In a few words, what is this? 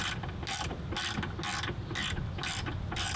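ratchet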